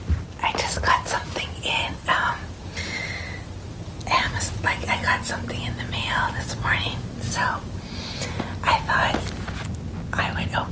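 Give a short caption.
A woman whispering in soft, breathy bursts, with a low steady hum beneath.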